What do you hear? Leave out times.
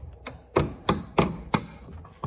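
Irregular knocks and clicks of electrical cable being handled and worked into an electrical box on a wooden wall stud.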